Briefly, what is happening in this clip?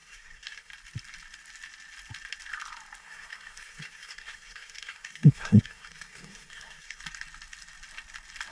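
Underwater ambience over a rocky seabed: a steady crackling hiss with a couple of low water rushes.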